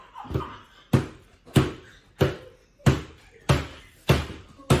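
A steady run of about nine heavy thumps, evenly spaced a little over half a second apart: something being pounded or bounced against a hard surface over and over.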